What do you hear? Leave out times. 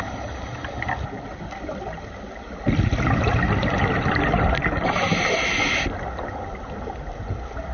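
Underwater ambience picked up through a camera housing: a steady low rumble.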